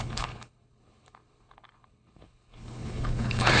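Soft clicks and scrapes of small game tokens being picked from a pile and set down on a table, with about two seconds of near silence in the middle.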